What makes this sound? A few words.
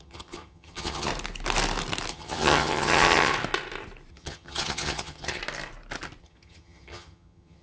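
plastic bag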